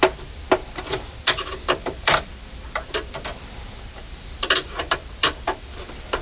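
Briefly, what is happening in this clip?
Irregular small metallic clicks and scrapes of a screwdriver turning and seating a terminal screw on a breaker panel's bus bar, clamping down a bare ground wire, over a faint low hum.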